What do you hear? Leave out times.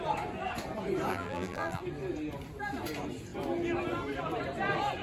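Indistinct chatter of several voices talking at once, with no clear words, the steady talk of spectators at the touchline.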